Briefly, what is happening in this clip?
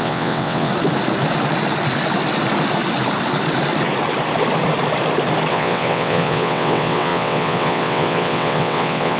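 Shallow stream rushing over rock ledges: a steady noise of flowing water.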